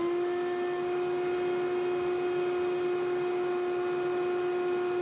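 Shop vacuum motor running at full speed, a loud steady whine over rushing air, switched off at the very end so its pitch begins to fall. The owner calls it pretty noisy and suspects a worn motor bearing.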